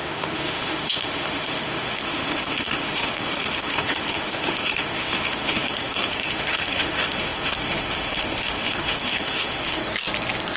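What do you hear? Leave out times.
Shetland Sheepdog gnawing a large rawhide bone: irregular sharp clicks and crunches of teeth working the hide, in quick runs with short pauses.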